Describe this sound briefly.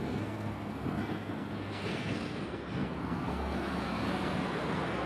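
Loud, dense vehicle and transit noise.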